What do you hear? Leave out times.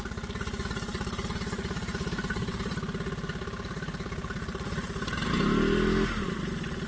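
Yamaha F25 four-stroke two-cylinder outboard motor idling steadily just after its first start of the season.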